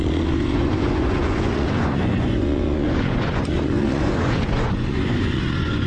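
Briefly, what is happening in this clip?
Husqvarna dirt bike engine running at low speed, its revs rising and falling with the throttle.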